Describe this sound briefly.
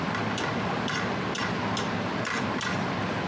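Metal spoon clinking and scraping against a ceramic bowl while scooping salad: a scattering of short, sharp clinks.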